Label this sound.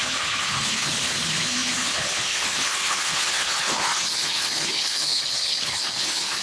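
angle grinder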